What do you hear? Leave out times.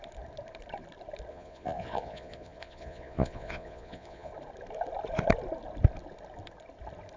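Muffled underwater water sounds of sloshing and bubbling, heard by a camera moving just below the sea surface.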